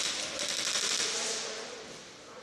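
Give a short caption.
Airsoft guns firing on full auto, a rapid mechanical clatter.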